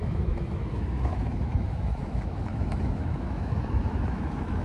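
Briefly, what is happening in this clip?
Outdoor roadside ambience: a steady low rumble of car traffic on the road, mixed with wind buffeting the microphone.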